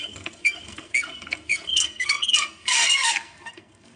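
Old hand-cranked pasta machine squeaking as its crank is turned and the spaghetti-cutting rollers run, short high squeaks about twice a second over the low rumble of the gears, with a louder burst about three seconds in. The squeak comes from the machine's age.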